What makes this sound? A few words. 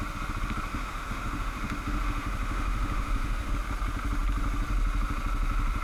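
motorcycle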